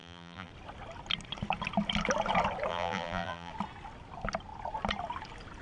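River water splashing and trickling close to a microphone at the water's surface, with scattered sharp splashes and knocks, busiest a couple of seconds in.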